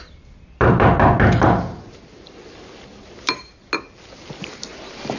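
Knocking on a door: a quick run of about six knocks, followed a couple of seconds later by a single light clink.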